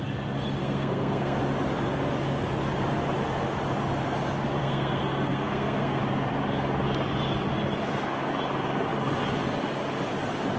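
Low, steady hum of idling vehicle engines over street traffic noise, the hum fading about halfway through.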